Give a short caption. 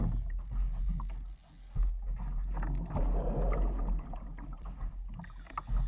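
Water washing against a fishing kayak's hull, over a heavy low rumble of wind and water on the boat-mounted camera's microphone.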